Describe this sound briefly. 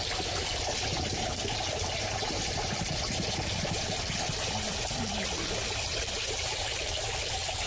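Steady trickling of running water, an even splashing hiss with no break.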